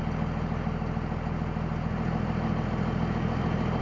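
2001 Dodge Ram's 5.9-litre Cummins inline-six turbo diesel idling steadily, warmed up, at just under 1000 rpm, heard from the cab. It runs evenly, with no sign of a miss.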